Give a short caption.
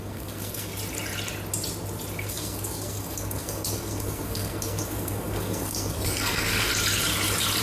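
Water poured from a plastic squeeze bottle into a Thermomix's stainless steel mixing bowl, splashing as it fills.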